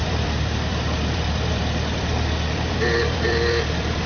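1923 Ford Model T's four-cylinder engine running steadily as the car drives along, with a low hum. Two short beeps sound close together about three seconds in.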